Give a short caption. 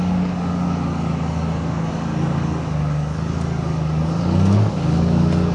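Toyota LandCruiser 80 series engine working under load as it climbs a steep, rutted creek bank, the revs rising and dipping. Close up for the first moment, it drops away suddenly.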